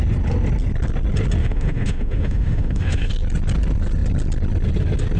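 Jet airliner cabin noise during a ground roll on the runway: a loud, steady low rumble of engines and wheels, with light rattling ticks from the cabin.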